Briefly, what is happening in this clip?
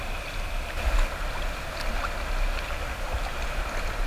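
Kayak paddle strokes and river water washing and lapping against a plastic kayak hull, a steady wash of water broken by a few short splashes.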